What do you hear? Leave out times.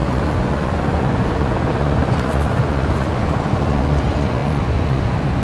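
Steady low rumble of distant city traffic mixed with wind on the microphone.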